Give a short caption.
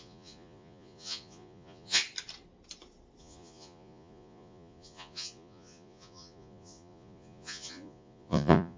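Kitchen scissors snipping through the shells of cooked king crab legs.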